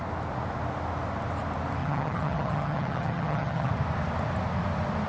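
Steady outdoor background rumble and hiss, with no clear bird call.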